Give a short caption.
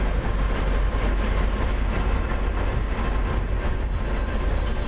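Class 232 'Ludmila' diesel locomotive with its Kolomna V16 engine running hard as it hauls a log freight train past, with rail and wagon noise.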